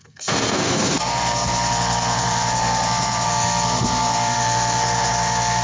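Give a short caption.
Air compressor.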